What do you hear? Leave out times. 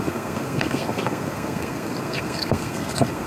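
Eurasian tree sparrows chirping, a steady run of short, high cheeps from several birds.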